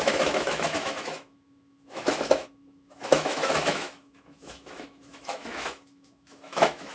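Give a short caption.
Handling noise from a LEGO Technic set box being picked up and held: bursts of rustling and knocking.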